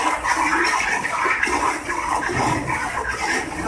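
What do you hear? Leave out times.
Milk squirting into a steel pail as a cow is milked by hand, a steady splashing stream.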